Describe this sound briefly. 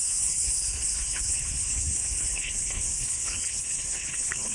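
Crows cawing in several short series over a steady, high-pitched chorus of summer cicadas.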